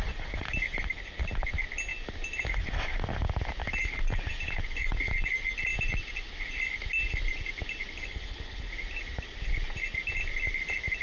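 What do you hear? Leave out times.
A steady, pulsing high-pitched chorus of calling animals, insect-like, over the rush of a mountain stream, with scattered knocks and bumps throughout.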